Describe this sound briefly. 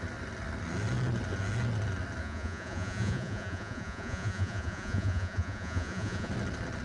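O.S. 61 SF two-stroke glow engine on an Ultra Easy Stick RC plane running at low throttle while the plane taxis on grass, heard right up close from a camera mounted on the airframe.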